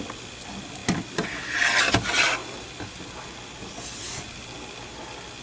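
Grey styrene model-kit sprues being handled: a few light plastic clicks, then a short scraping rustle about one and a half seconds in and a fainter one about three and a half seconds in as the sprue is shifted on the table.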